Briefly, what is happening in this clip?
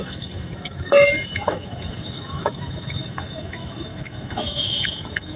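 Hands working dry split lentils in a terracotta bowl.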